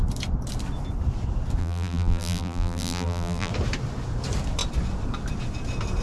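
Steady low rumble of a fishing boat underway at slow trolling speed, with wind buffeting the microphone and scattered light knocks and clicks aboard.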